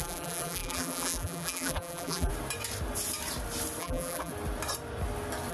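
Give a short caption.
A spatula stirs and scrapes against a wok full of minced beef and tomato sauce, with a steady sizzle from the liquid. The scrapes come over and over at an uneven pace as the water just poured in is worked through the sauce.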